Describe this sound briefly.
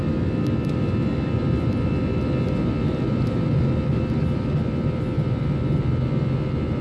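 Airbus A320-214's CFM56 jet engines spooling up to takeoff thrust, heard from inside the cabin.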